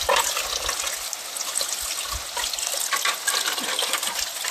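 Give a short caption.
Water running from the tap of a plastic water tank into a plastic bucket, with scattered knocks and clinks as the bucket and a spoon are handled.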